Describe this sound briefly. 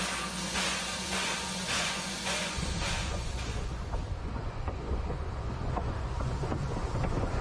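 A steam locomotive's chime whistle blows several long blasts over a steam hiss.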